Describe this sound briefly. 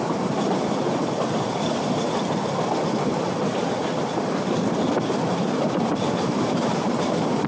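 Narrow-gauge train carriage running on the rails, a steady noise heard from an open carriage window.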